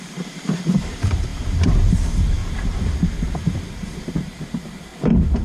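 Person climbing into a low sports car's driver's seat: scattered knocks, rustling and low thuds of body and clothing against the seat and sill, ending about five seconds in with a sharp, heavy thud, the loudest sound.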